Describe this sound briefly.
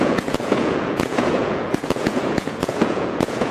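PyroProdukt 'Hype' firework battery firing.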